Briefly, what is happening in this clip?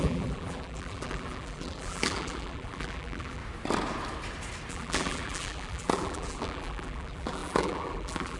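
Tennis rally on an indoor hard court.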